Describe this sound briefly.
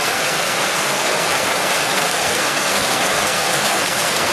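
Heavy rain.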